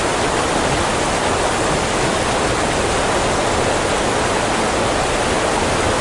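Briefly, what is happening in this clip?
Steady, unchanging rushing noise: the masking sound of a subliminal track, laid over affirmations that are mixed in too quietly to stand out.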